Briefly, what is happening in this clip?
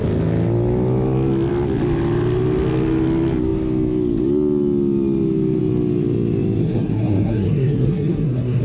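Pit bike's single-cylinder four-stroke engine heard onboard while racing, the revs climbing and falling over and over through gear changes and braking for corners, with other pit bikes close by.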